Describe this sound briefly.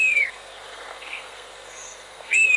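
Songbirds calling.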